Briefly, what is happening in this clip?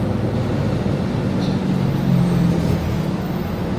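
Cabin noise of a BMC Procity city bus under way.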